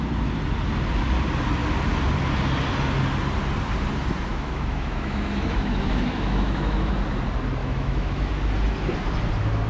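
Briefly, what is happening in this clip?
Town street traffic with cars passing one after another.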